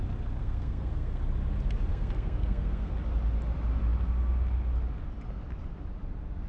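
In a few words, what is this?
street noise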